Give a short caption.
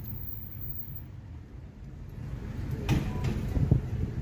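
Low, steady rumble of a car's engine and tyres heard from inside the cabin as it crawls through town traffic, with a few sharp clicks or knocks.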